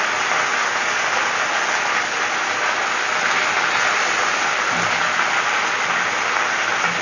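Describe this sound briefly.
Sliced onions and green chillies sizzling steadily in hot mustard oil in a steel kadai.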